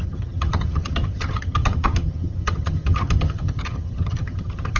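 Typing on a computer keyboard: an uneven run of key clicks entering a short chat message. The clicks thin out over the last second or so.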